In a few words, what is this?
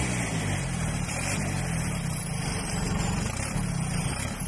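tractor engine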